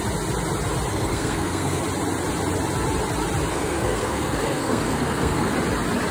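Water cascading over rocks in a small tiered waterfall on a creek: a steady, unbroken rush of falling water.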